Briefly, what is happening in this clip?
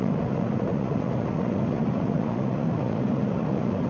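Steady, loud drone of a Pilatus PC-12's single turboprop engine and propeller, heard from inside the cabin in flight.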